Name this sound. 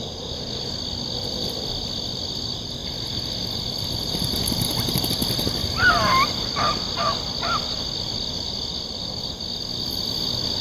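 hound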